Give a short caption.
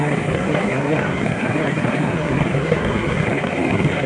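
Steady machine-like drone with a faint wavering whine, from the equipment running the homemade oxalic acid fumigator at the hive entrance as it vaporises the acid into the hive.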